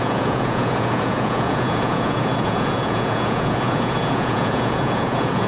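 Steady, even rushing noise of a restaurant kitchen's ventilation over the range, with a faint high whine held through most of it.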